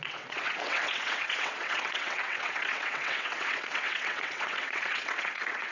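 Audience applauding: many hands clapping at once. It breaks out just after the start and goes on steadily.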